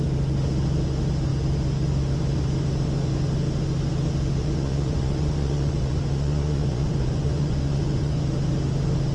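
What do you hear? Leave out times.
Helicopter in steady cruise heard from inside the cabin: a constant loud drone of engine and rotor, with a strong low hum over a wide rushing noise.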